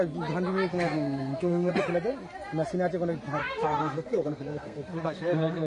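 Only speech: men's voices talking, overlapping at times.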